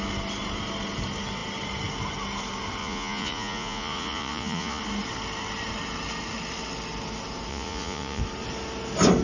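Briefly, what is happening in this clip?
Hydraulic baling press running with a steady hum of several tones.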